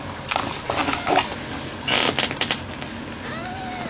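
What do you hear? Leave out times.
A newborn kitten, two or three days old, mewing in four short, high-pitched cries.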